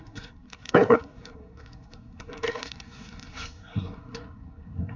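Metal hand tools clinking together as a bolt size is being found: a loud double clank about a second in that rings briefly, another ringing clink near the middle, then lighter knocks.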